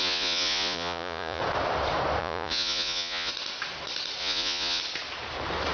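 Paintball markers firing a rapid string of sharp pops, about five a second, starting about two and a half seconds in and lasting roughly three seconds, over a steady rushing hiss.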